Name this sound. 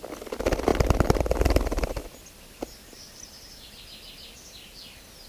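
nestlings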